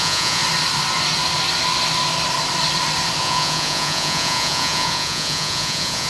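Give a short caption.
Large sawmill band saw running and cutting lengthwise through a log, a steady hiss of the blade in the wood over a steady whine.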